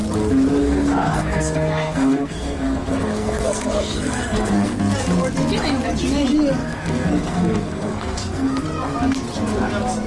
Paysage sonore : rencontres, ambiance et bain sonore de la médina de Fes. Lorsque les cultures résonnent ensemble...
Fes, Morocco, 8 August 2010